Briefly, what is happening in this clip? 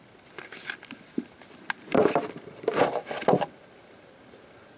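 A plastic DVD case being handled and stood upright: a scatter of soft knocks and taps.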